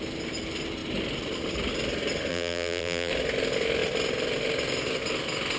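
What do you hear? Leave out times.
Hong Kong double-decker tram running along its street rails, heard from the open upper deck.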